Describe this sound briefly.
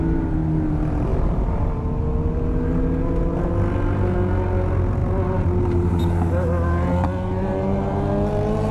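A BMW R1200 GS Adventure's boxer twin engine under way on the road.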